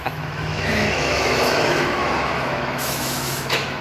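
A long hiss of escaping air that swells about a second in and dies away near the end, with a short click just before it stops, over a steady low machine hum.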